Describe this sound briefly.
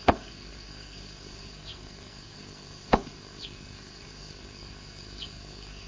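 A faint, steady, high-pitched whine.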